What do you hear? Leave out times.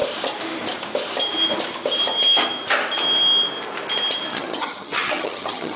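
YDA2+P T-shirt plastic bag sealing and cutting machine running: a rapid, regular clatter of knocks from its mechanism, with stretches of hissing.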